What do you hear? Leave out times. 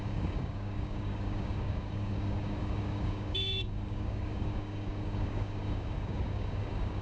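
Kawasaki Z900 inline-four with a Yoshimura full exhaust running at a steady cruise, with wind rush on the microphone.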